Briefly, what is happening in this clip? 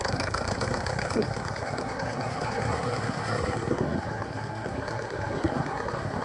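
Cockshutt 30 tractor's four-cylinder engine running steadily at low speed, with a continuous rapid pulse of firing strokes, as the tractor is driven slowly along.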